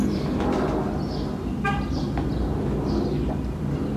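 Birds chirping now and then over a steady low background rumble, with one short pitched call about two seconds in.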